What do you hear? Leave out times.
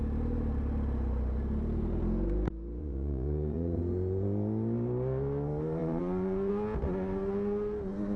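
Kawasaki ZX-10R inline-four with an SC Project exhaust, heard from the saddle.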